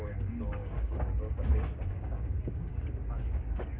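Steady low rumble inside the cabin of an ATR 72-600 airliner on the ground, with faint murmuring of passengers' voices and a few light clicks.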